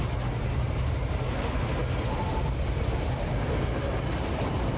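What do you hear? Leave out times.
Freight train of covered hopper wagons rolling past close by: a loud, steady rumble of steel wheels on the rails, with scattered clicks from the wheels passing over the track.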